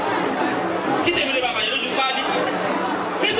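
Several men's voices talking over one another through handheld microphones and a PA, continuous and steady, with the echo of a large hall.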